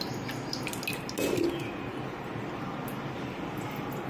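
Blended watermelon juice dripping through a stainless mesh sieve, with a sharp knock and a short ring about one and a half seconds in.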